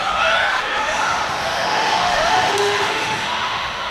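Crowd noise in an indoor arena: many overlapping voices calling and chattering at once, with no single voice standing out.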